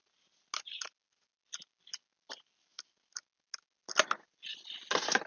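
Screwdriver turning the screw out of the back of a small transistor radio's case: a string of faint, irregular clicks, with louder clusters of clicks about three and a half seconds in and near the end.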